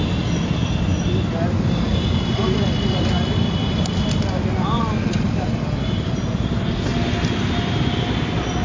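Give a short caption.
Street and traffic noise: motorcycles and other vehicles running and passing at a checkpoint, a steady low rumble with indistinct voices in the background.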